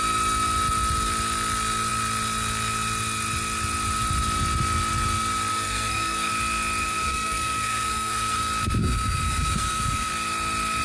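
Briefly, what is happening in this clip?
Vario Chinook scale RC tandem-rotor helicopter hovering steadily, a constant high whine over a stack of steady rotor hum tones. Wind gusts buffet the microphone now and then.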